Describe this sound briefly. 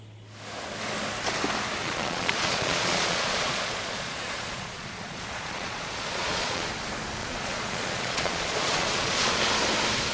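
Ocean surf.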